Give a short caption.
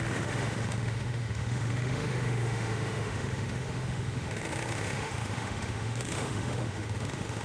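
Quad bike (ATV) engines running steadily while the quads wade through a shallow river.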